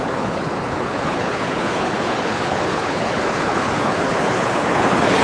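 Ocean surf breaking on the beach: a steady rush that swells a little louder near the end.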